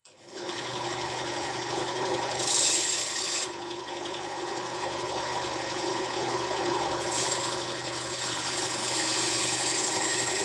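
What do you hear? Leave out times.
My Project benchtop wood band saw running with a steady motor hum while its blade cuts a tight small circle in thin wood. The cutting noise swells and eases several times as the piece is fed and turned.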